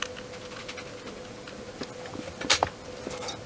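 Small clicks and taps of hands and tools working on a circuit board, with one sharper click about two and a half seconds in, over a steady faint hum.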